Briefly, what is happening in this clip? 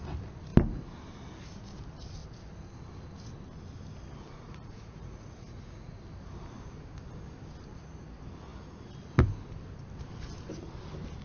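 Sharp knocks and slaps, about fourteen at irregular intervals, as thick raw bone-in steaks are handled and set down on a plastic cutting board.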